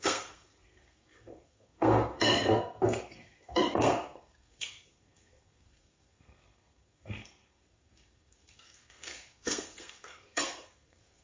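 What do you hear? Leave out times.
Eating sounds close on a clip-on microphone: irregular clusters of short wet smacks and clicks as wheat fufu and banga soup are eaten by hand, with quieter gaps between mouthfuls.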